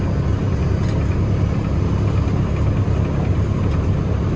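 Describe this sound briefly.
Boeing B-17G Flying Fortress's Wright R-1820 Cyclone nine-cylinder radial engines running at low taxi power, a steady deep rumble heard from aboard the aircraft.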